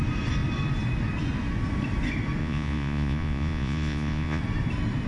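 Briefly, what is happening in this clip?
Airliner cabin noise heard from a window seat during the approach: a steady, even low hum of the jet engines and rushing air.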